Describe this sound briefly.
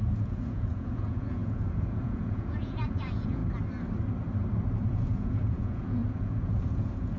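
Steady low rumble of a moving car, engine and road noise heard from inside the cabin.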